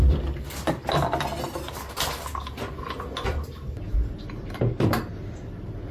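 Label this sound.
espresso machine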